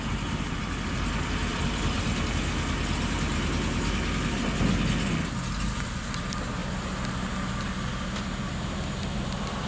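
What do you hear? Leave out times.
A 1991 GMC TopKick's 6.0L V8 gas engine runs steadily while the dump flatbed's hydraulic hoist lowers the bed.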